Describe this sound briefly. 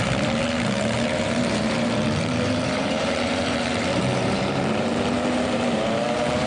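Several demolition-derby minivan engines running and revving hard at once, their pitches rising and falling against one another as the vans push and shove.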